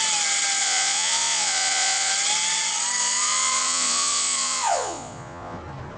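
Hand-held grinder grinding metal off the transfer case cable mounting bracket to clear the driveshaft: a loud, steady hiss over a wavering motor whine. About four and a half seconds in it is switched off and the whine falls in pitch as it spins down.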